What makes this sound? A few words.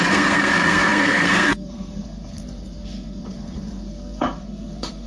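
electric motor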